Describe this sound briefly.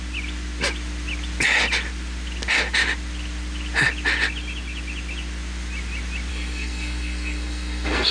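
A few sharp knocks and thumps over a steady low hum, with faint bird chirps behind them.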